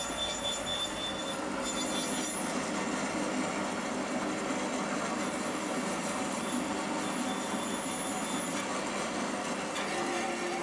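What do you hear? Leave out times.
Woodworking bandsaw running steadily while green beans are fed into the blade and sliced into short pieces.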